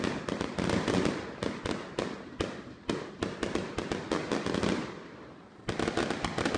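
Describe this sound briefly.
Fireworks going off in a rapid, continuous string of bangs and crackles from aerial shells and a burning firework tower.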